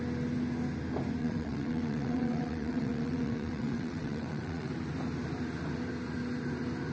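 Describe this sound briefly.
SDLG crawler excavator's diesel engine running steadily under working load as the machine scoops soil with its bucket, the engine note shifting slightly as the arm moves.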